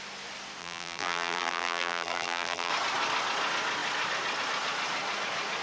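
Engine and road noise of a motor vehicle driving along a street, a steady loud rush with no clear pitch, cutting in abruptly about a second in.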